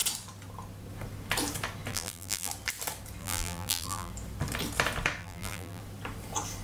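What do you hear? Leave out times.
Paper wrappers of Hubba Bubba gum cubes crinkling as the cubes are unwrapped one after another, in many short, irregular crackles, over a low steady hum.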